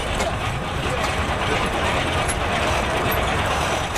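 Portable sawmill running under the power of a Case steam engine: a steady mechanical running noise.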